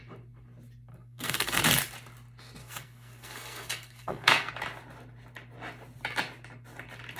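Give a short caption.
Oracle cards being shuffled and handled on a table: scattered rustles and taps.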